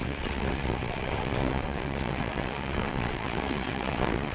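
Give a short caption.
Passenger train running fast: a steady rumble of carriage wheels on the rails, with a few faint clicks from the track late on.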